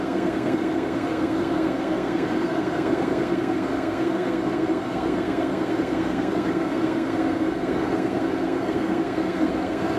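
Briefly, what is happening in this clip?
Interior sound of a Toyama Chihō Railway 0600-series (Portram) low-floor tram: a steady hum with several held tones over a rough rumble, with no change in pitch or loudness.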